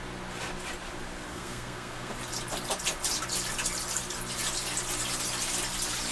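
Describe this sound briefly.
Water poured from a plastic gallon jug onto the loose substrate of a snake enclosure, splashing and trickling steadily, to moisten the bedding and raise the humidity. A steady low hum runs underneath.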